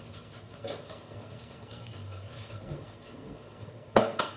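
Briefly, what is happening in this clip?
Cookware and utensils clinking and knocking at a stovetop.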